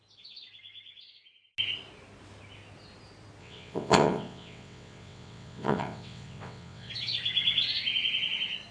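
Serrated knife blade dragging through a rubber toy lizard, giving a high, rapid chattering squeak in two spells of about a second and a half, one at the start and one near the end, with two sharp knocks in between.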